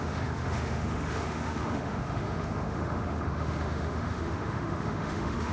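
Fishing boat's engine running steadily, with water splashing alongside.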